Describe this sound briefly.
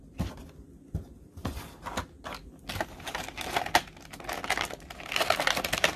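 Plastic blister and cardboard backing of a carded action figure being pried, torn open and crinkled by hand, in irregular crackling bursts with small clicks.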